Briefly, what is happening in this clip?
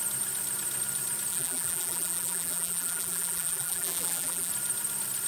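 Daewoo Lanos 1.3i A13DM inline four-cylinder petrol engine idling steadily at about 1000 rpm.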